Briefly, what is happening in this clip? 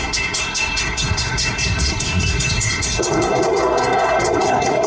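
CSX freight locomotive's horn sounding over the rumble of the approaching train.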